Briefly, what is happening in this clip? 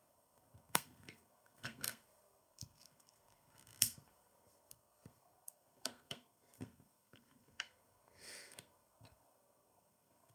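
K'nex plastic rods and connectors being snapped together and handled by hand: irregular sharp plastic clicks, with a few softer rustling scrapes.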